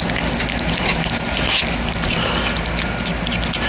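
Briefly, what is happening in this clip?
Kittens chewing and licking raw turkey giblets up close.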